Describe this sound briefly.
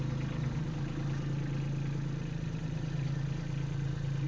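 Kubota B2601 compact tractor's three-cylinder diesel engine running steadily and growing louder as it draws near, with crushed gravel spilling from the tipped front-end loader bucket.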